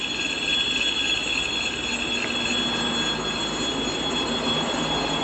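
A train passing on the track close by: a steady, loud rolling noise with a thin, high, steady wheel squeal over it.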